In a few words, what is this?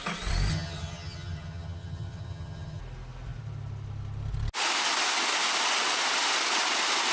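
car engine, stream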